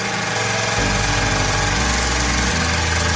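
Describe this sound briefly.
Handheld rotary tool with a flap-wheel sanding drum running at high speed, its steady motor whine mixed with the hiss of the abrasive grinding into a truck bed's bedliner.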